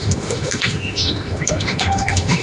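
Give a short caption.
A flock of house crows feeding on grain.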